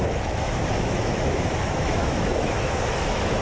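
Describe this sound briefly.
Heavy wind rush over the microphone of a camera moving fast downhill, mixed with the steady rumble of longboard wheels rolling on a concrete road.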